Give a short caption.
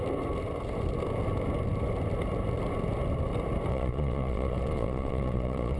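Wind rushing over a handlebar-mounted camera's microphone while a Ritchey Breakaway cyclocross bike rolls along, with tyre noise and small rattles from the bike and mount as it rides from pavement onto a snow-covered trail.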